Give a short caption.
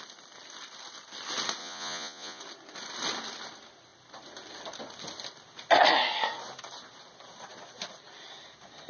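Plastic packaging crinkling and rustling as it is handled and pulled off, in uneven bursts.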